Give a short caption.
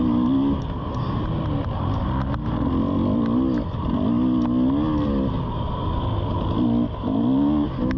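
Off-road dirt bike engine revving up and down as the throttle is worked, its pitch rising and falling again and again.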